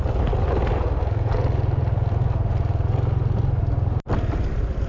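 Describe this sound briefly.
Motor scooter running along a rough dirt track, its engine mixed with wind buffeting the microphone and knocks and rattles as it bumps over the ruts.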